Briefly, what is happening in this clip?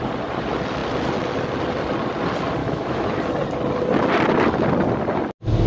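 Wind buffeting the microphone over the steady rumble of a car ferry under way.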